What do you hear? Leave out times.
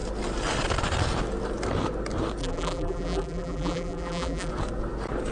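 Close-miked biting and crunching into a frozen, frost-coated layered cake.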